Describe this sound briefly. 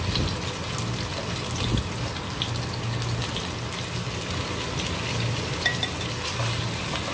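Diced chicken pieces sizzling steadily as they pan-fry in oil in a nonstick frying pan, with occasional short clicks of kitchen tongs turning them.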